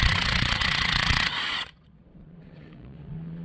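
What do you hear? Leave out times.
Cordless impact wrench hammering rapidly as it undoes the pinion nut on a Toyota Land Cruiser 40 series differential.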